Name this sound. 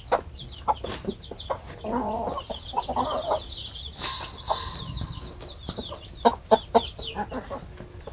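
chicken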